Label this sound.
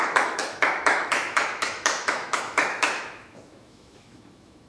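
clapping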